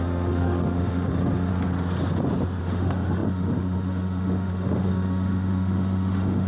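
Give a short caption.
Steady engine drone of a moving road vehicle, heard from inside it.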